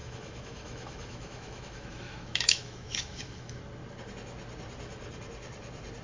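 Caran d'Ache Luminance colored pencil shading on paper: a faint steady scratch of the pencil lead, with a few brief, louder scratches about two and a half to three seconds in.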